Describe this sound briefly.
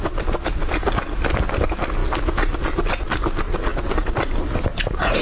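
Close-miked eating sounds: chewing and crunching with scraping and many small clicks, going on without a break.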